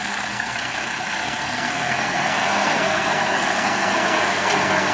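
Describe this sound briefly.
Motor vehicle engine running steadily at low speed.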